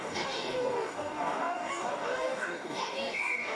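Children's voices and chatter filling a large sports hall, with a short, steady whistle blast near the end: a referee's whistle starting a youth wrestling bout.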